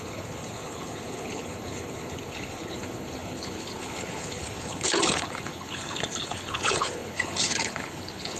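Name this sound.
hose water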